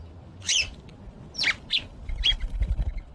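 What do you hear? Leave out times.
House sparrows chirping in short, high single notes, about six scattered through.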